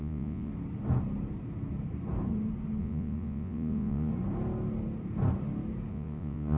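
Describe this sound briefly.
Dodge Challenger R/T's 5.7-litre HEMI V8 cruising at highway speed, heard from inside the cabin as a steady engine drone over road and tyre noise.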